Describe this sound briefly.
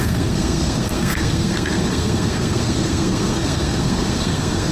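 Camera handling.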